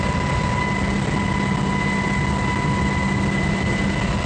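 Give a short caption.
Loud, steady engine noise inside the cabin of a military aircraft in flight, with a constant high whine running through it.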